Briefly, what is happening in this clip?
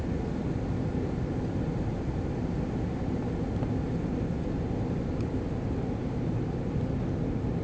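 Inside the cabin of an Airbus A340-600 on approach: steady engine and airflow noise from its Rolls-Royce Trent 500 engines, a constant low rumble with a steady hum.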